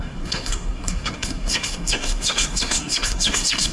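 Losi 22S drag car's plastic oil-filled shocks being pumped up and down by hand, giving a quick run of faint squishy ticks. It is the sound of air in shocks that came low on oil and need topping up and bleeding, as the owner judges.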